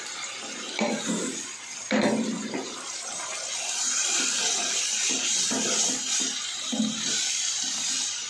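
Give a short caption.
Rice vermicelli and vegetables stir-frying in a pan: a steady sizzle, with the spatula scraping and tossing the noodles and a few sharp knocks against the pan.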